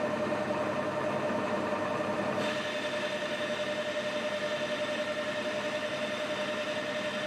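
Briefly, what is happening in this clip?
Metal lathe turning a steel bar with a carbide-insert tool: a steady machine hum under the hiss of the cut.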